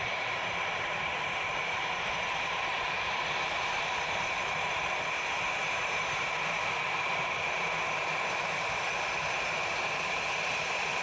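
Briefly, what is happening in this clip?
Airbus A320's CFM56 turbofan engines running at low thrust as the airliner taxis close by: a loud, steady jet whine with several high held tones over a rushing hiss.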